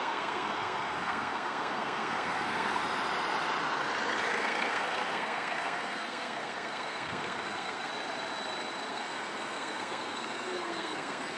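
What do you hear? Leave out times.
Trams and road traffic passing on a city street: a steady rush of rolling wheels, tyres and engines, swelling as vehicles pass close.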